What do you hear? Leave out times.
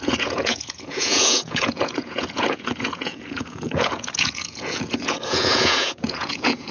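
Close-miked eating of jjajangmyeon (black bean noodles).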